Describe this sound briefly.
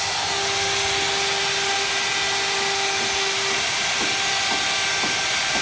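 Electric hand router running steadily as it cuts grooves into wood: a constant high motor whine over the hiss of the bit cutting.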